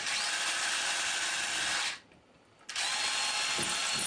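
DeWalt cordless drill driver running a small 1.5 mm bit into a wall in two runs of about two seconds each, with a short pause between. These are test holes drilled to find where a stud lies behind the dry-lined wall.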